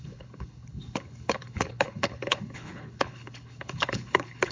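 Metal spoon stirring a wet peanut-butter-and-jelly mixture in a plastic tub, clicking and scraping against the sides and bottom in irregular taps, several a second.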